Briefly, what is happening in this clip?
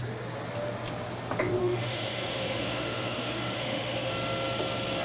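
Cabinet table saw starting up.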